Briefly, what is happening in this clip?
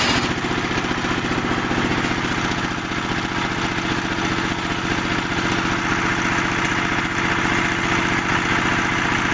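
Single-cylinder stationary diesel engine running steadily, driving a concrete-block press.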